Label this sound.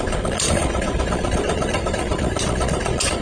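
computer keyboard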